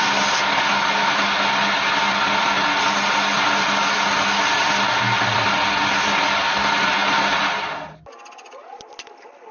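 Electric wood lathe running with a steady motor hum and the rushing noise of the spinning wooden workpiece under a hand. The sound stops abruptly about seven and a half seconds in, leaving only faint, scattered sounds.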